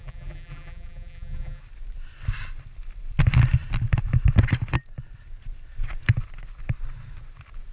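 Mountain bike descending a leaf-covered dirt trail: steady wind and tyre noise, with a dense rattling clatter of the bike over rough ground for about a second and a half around three and a half seconds in, then a few single sharp knocks.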